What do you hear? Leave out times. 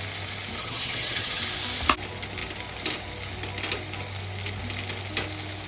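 Battered tempeh slices frying in hot oil in a wok.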